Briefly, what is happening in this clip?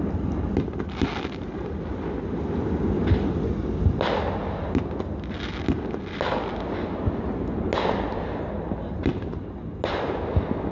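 Amateur aerial fireworks going off in quick succession.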